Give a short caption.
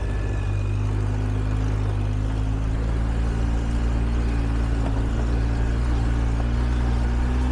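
ATV engine running steadily under way.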